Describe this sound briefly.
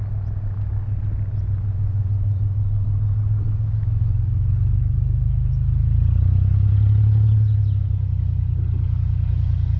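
GippsAero GA8 Airvan's turbocharged six-cylinder Lycoming piston engine and propeller running at low taxiing power.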